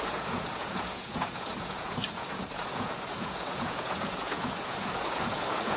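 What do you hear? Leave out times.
Steady rain falling, with scattered drops tapping close by.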